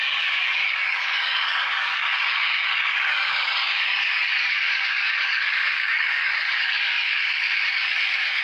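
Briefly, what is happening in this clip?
HO scale model freight cars rolling past on model track: a steady metallic rattle and rush of small wheels on the rails.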